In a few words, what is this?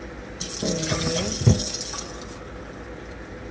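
water tap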